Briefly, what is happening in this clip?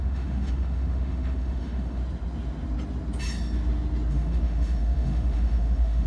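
CSX GE diesel-electric locomotives passing close by, a steady deep engine rumble with the clatter of wheels on rail, heard from inside a car.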